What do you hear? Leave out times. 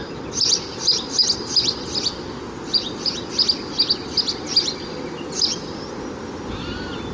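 Blue tits calling: quick high chirps and thin calls.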